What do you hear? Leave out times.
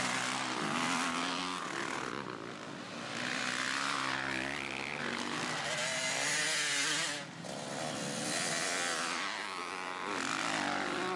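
Motocross dirt bike engines revving hard, the pitch climbing and dropping again and again as riders accelerate, shift and back off through corners and jumps, with one bike after another passing close by.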